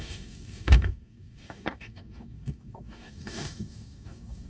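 Fishing gear being handled in a small boat: one loud knock about a second in, then a few lighter knocks with short rustling and scraping.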